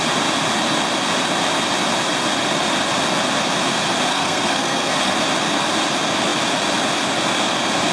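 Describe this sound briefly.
The South Umpqua River cascading over the sloping bedrock ledges of South Umpqua Falls: a steady, even rush of falling water.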